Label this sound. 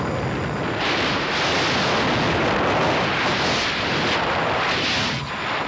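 wind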